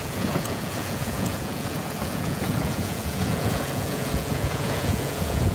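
Wind blowing across the microphone: an uneven low rumble with a hiss above it.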